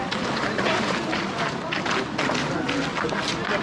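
Footsteps on a paved path, irregular short steps, with people talking in the background.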